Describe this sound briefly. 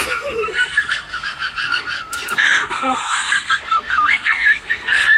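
A crowd laughing continuously: a canned laugh track laid over the clips.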